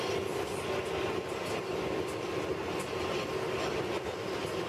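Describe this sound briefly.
Inside an R188 subway car on the 7 train running at speed through a tunnel.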